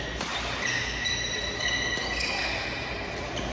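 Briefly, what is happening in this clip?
Badminton rackets hitting a shuttlecock in a fast doubles rally: a string of sharp pops, with sports shoes squeaking on the court mat in between.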